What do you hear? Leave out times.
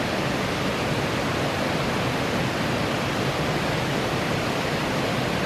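Steady, even rushing of river water, with no duck calls heard.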